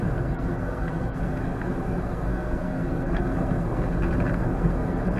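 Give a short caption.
Steady road and engine noise inside a moving car, picked up by a dash cam's microphone: a low rumble with a constant hum and a few faint clicks.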